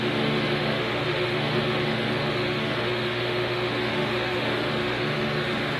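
Steady low hum with an even hiss; no snips of the nippers stand out.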